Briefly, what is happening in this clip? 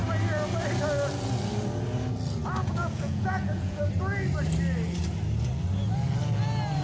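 Several race car engines running and revving as the cars race round a dirt figure-8 track, their pitch rising and falling over and over as they speed up and slow down.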